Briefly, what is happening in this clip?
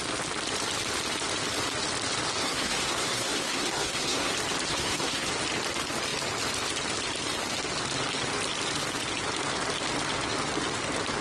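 Steady rain falling on a wet paved street and sidewalk, an even hiss without a break.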